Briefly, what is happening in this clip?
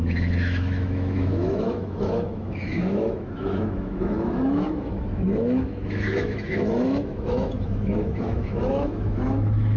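A Chevrolet Camaro's LS3 V8 revved hard again and again while the car drifts.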